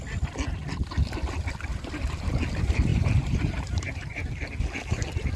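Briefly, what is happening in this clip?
Geese honking, with duck calls among them, in repeated short calls.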